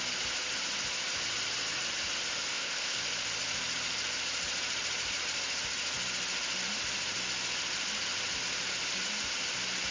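LEGO pneumatic compressor, a bank of LEGO pneumatic pumps driven by small electric motors, running steadily as it builds air pressure, at its slower reduced-voltage speed above 35 psi. At the end it cuts off suddenly as the pressure reaches its set point of 42 psi.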